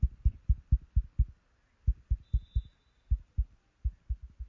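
A rapid, uneven series of short low thumps, about four a second, with a brief faint high whistle tone in the middle.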